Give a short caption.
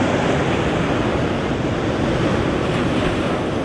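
Ocean surf breaking and washing up a sandy beach.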